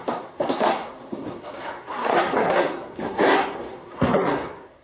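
Plastic handling noises: crinkling plastic floor sheeting and a clear plastic storage tub being moved and slid across the floor, a series of rustling scrapes with a sharp knock about four seconds in.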